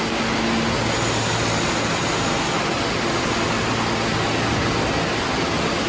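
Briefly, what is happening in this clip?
New York City subway train noise.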